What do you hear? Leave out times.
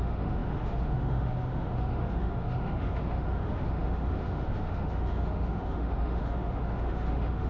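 Running noise of a JR Kyushu 883 series electric limited express at speed, heard from inside the car: a steady low rumble of wheels on rail.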